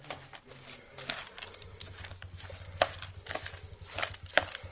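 A metal spoon and a hand mixing a moist, grainy cabbage-roll filling of rice, chopped onion, tomato paste and herbs in a plastic tub: irregular clicks, scrapes and squelches, the loudest about three seconds in and again near the end.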